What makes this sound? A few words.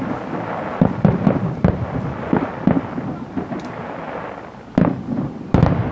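fireworks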